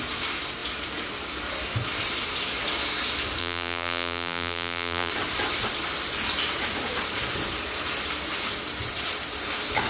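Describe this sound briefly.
Steady sizzling hiss of chicken frying in hot oil, with a few faint soft ticks from hands pressing crumb coating onto the meat.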